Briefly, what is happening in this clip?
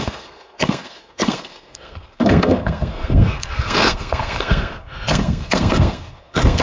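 Gunfire on a 3-gun stage.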